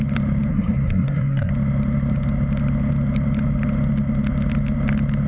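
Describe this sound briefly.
KTM 390 Duke's single-cylinder four-stroke engine running steadily at road speed.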